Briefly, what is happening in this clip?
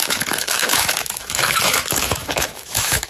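Crinkly foil wrapper of a Pokémon booster pack being torn and pulled open by hand.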